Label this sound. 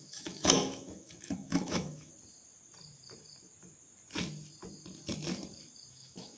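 fork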